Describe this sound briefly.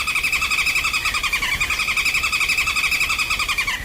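Common flameback woodpecker's rapid rattling call.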